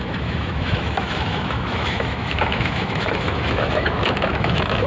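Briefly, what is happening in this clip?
Scattered clicks, knocks and rustles of hands unhooking a small freshly caught fish and handling the fishing line, over a steady background hiss.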